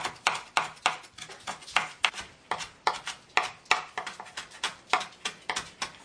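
Chef's knife finely mincing lemon peel on a wooden cutting board: steady chops, about three a second, stopping near the end.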